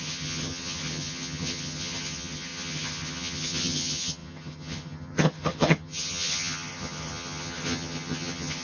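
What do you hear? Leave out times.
Tap water running into a stainless-steel sink in two spells.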